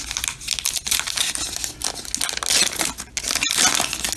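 Foil wrapper of a 2021 Topps Heritage baseball card pack crinkling and tearing as it is opened by hand: a quick run of sharp crackles and rustles, loudest about two and a half seconds in and again near the end.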